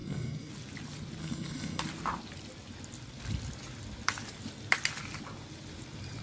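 Wet squelching of a yogurt-soaked mixture of pakoras, potatoes and onions being mixed by hand in a plastic bowl, with a few sharp clicks through the middle of it.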